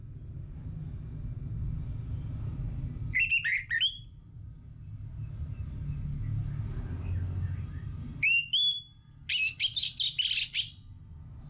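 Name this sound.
thrush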